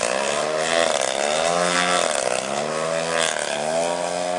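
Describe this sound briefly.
Propeller engine of a small aerobatic airplane in flight.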